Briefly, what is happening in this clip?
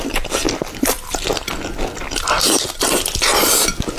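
Close-miked eating of a raw prawn with chili-garlic topping: wet chewing, smacking and crunchy bites in quick clicks, with a few longer slurps.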